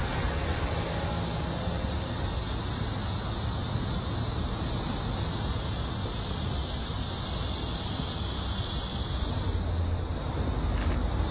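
Steady outdoor ambience: a high, even hiss with a low wind rumble on the microphone. The hiss thins out about nine and a half seconds in.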